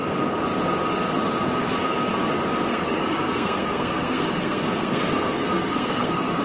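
Steady machine-like noise at an even level with a constant high whine running through it, starting suddenly just after the beginning; a single click near the end.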